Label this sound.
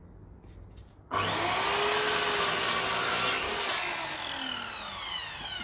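mitre saw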